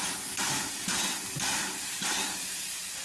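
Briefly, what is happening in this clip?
Ivatt Class 2MT 2-6-2T steam tank locomotive: a steady hiss of steam.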